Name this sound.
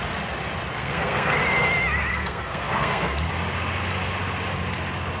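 horse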